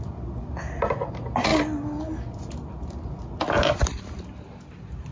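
A few sharp clicks and knocks of a hand handling the phone close to its microphone, with the loudest knock about three and a half seconds in as the hand covers the camera.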